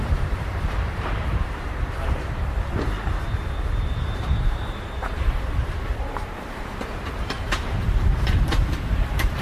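City street ambience: a steady low rumble with a faint high whine for a couple of seconds in the middle, and a run of sharp clicks and clatter in the last two seconds.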